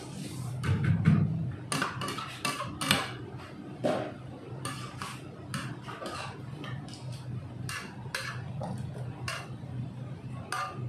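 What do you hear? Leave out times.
Metal spatula and ladle scraping and knocking against a stainless steel wok as cooked kombu is scooped out, in irregular strokes over a steady low hum.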